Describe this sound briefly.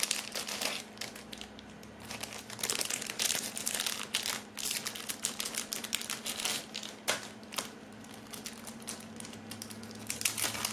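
Plastic packaging of drawing supplies being handled and unwrapped by hand.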